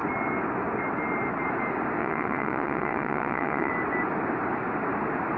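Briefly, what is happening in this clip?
Amateur radio receiver on the MAX Valier satellite's CW beacon: steady static hiss with faint Morse code beeps keying out "DE II3MV MAX VALIER SAT". The beep pitch falls slowly throughout, the Doppler shift of the passing satellite.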